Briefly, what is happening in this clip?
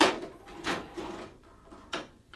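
A run of irregular knocks and clatters, about ten in all.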